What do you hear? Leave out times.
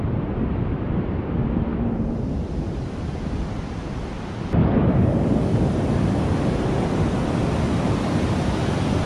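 Steady rushing noise of a creek and waterfall, with no distinct events.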